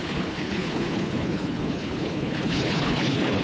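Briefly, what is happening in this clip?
Heavy North Sea surf breaking on a sand beach in a gale, each big swell crashing with a rush of water, with strong wind buffeting the microphone.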